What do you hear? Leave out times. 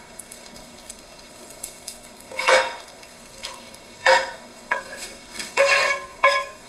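Wooden spoon scraping browned ground beef out of a skillet into a ceramic casserole dish.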